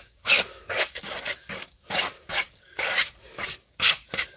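Wooden spoon stirring a crumbly cornbread dressing mix in a plastic mixing bowl: a run of rough scraping strokes, about two or three a second.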